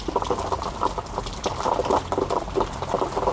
Court-St.-Étienne, Belgique - Sad rain
A sad rain is falling on this abandoned building. Drops fall onto garbages. This was a so sad land... Today, this abandoned building is demolished.